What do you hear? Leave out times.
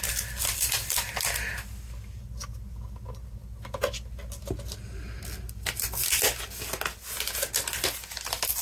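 Handling of cardstock and thin metal cutting dies on a die-cutting plate: spells of paper rustling and scraping.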